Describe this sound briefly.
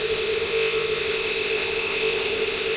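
DeWalt DCD999 brushless hammer drill boring into a concrete slab in hammer mode. It starts slowly on a lightly pressed variable-speed trigger.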